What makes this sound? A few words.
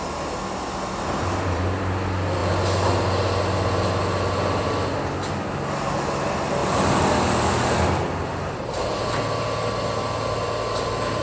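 sewing machine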